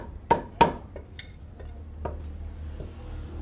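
Meat cleaver chopping through chicken onto a wooden log chopping block: four sharp chops in quick succession, each with a short metallic ring, then a few lighter knocks by about two seconds in.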